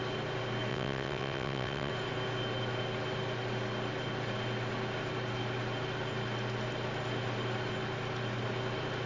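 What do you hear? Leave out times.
Metal lathe running at a steady speed, a brass valve part spinning in its chuck while the tool takes a light facing cut across the sealing surface: a steady hum with a faint high whine, holding the same pitch throughout.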